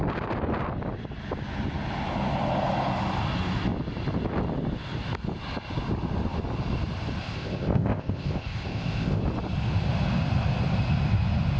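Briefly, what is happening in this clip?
Airbus A320-family airliner's twin jet engines at takeoff thrust during the takeoff roll.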